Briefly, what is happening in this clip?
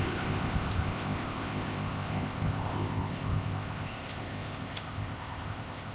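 Sapporo streetcar running, heard from inside the car: a steady rumble of wheels on rail and running gear.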